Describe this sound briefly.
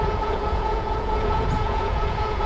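Electric bike's drive motor whining steadily at cruising speed, a high hum of several pitches held even throughout, over low wind and tyre rumble.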